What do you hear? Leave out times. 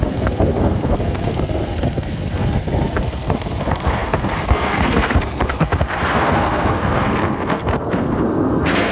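Wind buffeting the microphone aboard a moving motorboat.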